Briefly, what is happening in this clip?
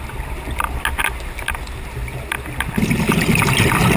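Scuba diver breathing through a regulator underwater.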